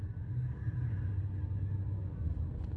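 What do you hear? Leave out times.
Steady low road and engine rumble inside a moving vehicle's cabin at highway speed.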